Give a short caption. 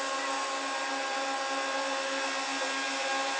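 A steady machine hum made of several even, unchanging tones, like a running motor, with two sharp clicks.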